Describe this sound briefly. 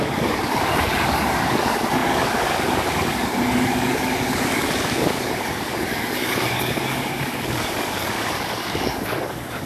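Boeing 777's twin turbofan engines spooling up for takeoff.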